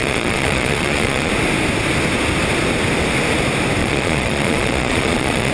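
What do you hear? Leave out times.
Steady, loud rushing noise of a helicopter in flight: wind over the camera microphone mixed with engine and rotor noise.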